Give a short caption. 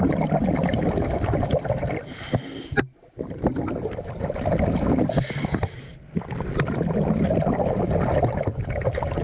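Scuba diver breathing through a regulator underwater: a short hiss on each inhale.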